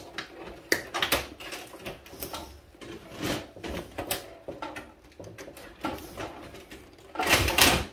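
Wire cutters snipping wires inside a gutted printer, giving a string of sharp clicks and knocks against its plastic and metal parts, with a louder, longer clatter near the end.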